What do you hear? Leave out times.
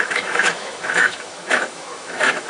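Plastic building-brick toy truck being handled and moved on a wooden tabletop: a string of short clicks and scrapes.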